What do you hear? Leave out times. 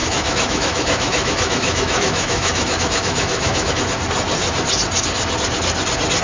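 Fingers rubbing quickly back and forth over the back of a paper sketch pressed onto a lino block, a steady rhythmic rubbing that transfers the pencil graphite onto the block.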